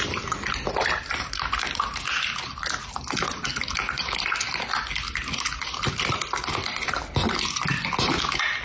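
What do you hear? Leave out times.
A dog chewing a piece of raw meat.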